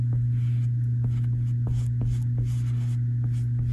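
Paintbrush stroking and dabbing acrylic paint onto canvas: faint, irregular scratchy brushing with a few light ticks, over a steady low hum.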